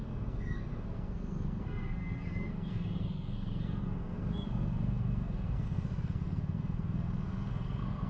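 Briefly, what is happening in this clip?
Car on the move, a steady rumble of engine, tyres and wind, with vehicle horns tooting briefly several times.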